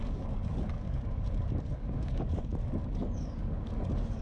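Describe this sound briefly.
Wind buffeting the microphone of a camera riding along on a moving bicycle, over steady road-traffic noise.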